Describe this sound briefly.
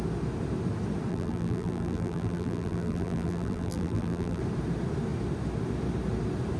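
Steady low rumble inside the cabin of an Embraer E190 jet airliner in flight: engine and airflow noise, even throughout, with a few faint ticks.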